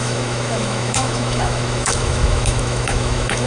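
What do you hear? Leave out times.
Stones clacking as they are knocked together by hand.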